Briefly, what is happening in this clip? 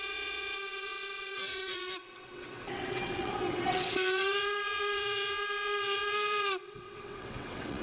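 Paper flute, a rolled paper tube with a cut flap at one end, sounded by sucking air through it so the paper flap vibrates.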